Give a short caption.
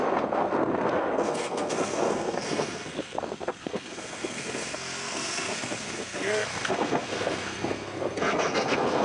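Motorcycle riding along a loose gravel road: engine and crunching tyre noise under heavy wind noise on the microphone.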